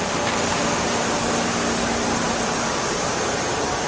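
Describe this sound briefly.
Steady hum of parked electric commuter trains' rooftop air-conditioning and auxiliary equipment.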